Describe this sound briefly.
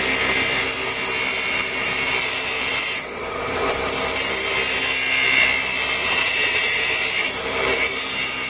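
Bench friction-disc cut-off saw spinning at speed while a short piece of metal tubing is hand-fed into the disc, a steady grinding hiss of the disc cutting through the metal. The sound dips briefly several times as the piece is eased off and fed in again.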